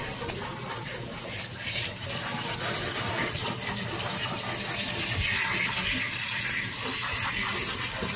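Water running steadily from a handheld sink sprayer onto a wet Shih tzu puppy's coat and splashing into the sink basin.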